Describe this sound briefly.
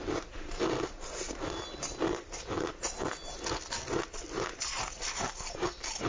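Crunching bites into a block of packed shaved ice, with chewing of the ice in between: a dense, continuous run of crisp crackles close to the microphone.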